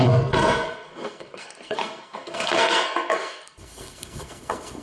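Handling noises at a pickup's door: a clatter of knocks in the first second, a stretch of rubbing around the middle, then scattered light clicks.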